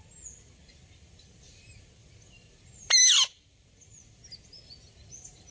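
Indian ringneck parakeet giving one loud call, about half a second long, about three seconds in. Faint high chirps sound in the background.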